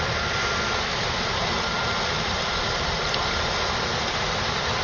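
Steady engine and wind noise aboard a river cruise ship under way, with a thin high whine that comes and goes.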